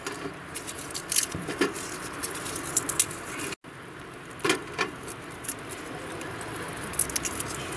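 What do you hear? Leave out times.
Knife blade tapping and cutting garlic cloves directly on a metal camp tabletop: small, irregular clicks and taps, with the light rustle of garlic skins being peeled between cuts.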